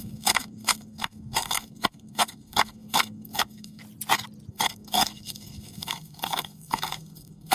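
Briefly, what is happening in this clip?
Kitchen knife chopping fresh dill and green onions on a wooden cutting board.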